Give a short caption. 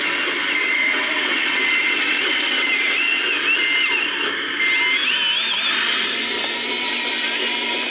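Small electric motors and hydraulic pump of a 1:14 scale RC Liebherr crawler loader whining, the pitch shifting as it works the bucket.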